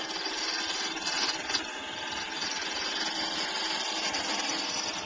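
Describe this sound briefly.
Jet wood lathe turning a wooden spindle while a gouge cuts into it: a steady hiss and scrape of the tool on the spinning wood over a low motor hum.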